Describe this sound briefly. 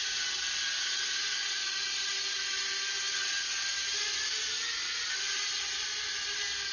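Holy Stone HS210 toy micro quadcopter flying, its four small motors and propellers giving a steady high-pitched whir that wavers slightly in pitch as the drone holds its hover.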